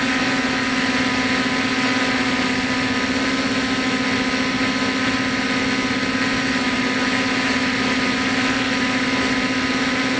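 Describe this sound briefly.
Quadcopter's four 2212 920 kV brushless motors and propellers running in flight, heard close up from the airframe.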